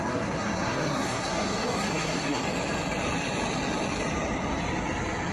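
Brazing torch flame burning with a steady rushing noise while the pipe joints of the header are brazed onto a new window-AC cooling coil.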